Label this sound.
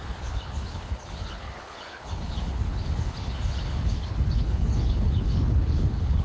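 wind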